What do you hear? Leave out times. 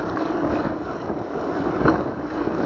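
Bicycle rolling on asphalt, heard through a bike-mounted camera: a steady tyre and road rumble, with a few sharp knocks as bumps jar the mount.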